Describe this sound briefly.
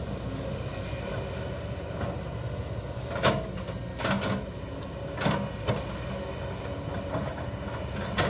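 Kobelco SK200-10 hydraulic excavator working.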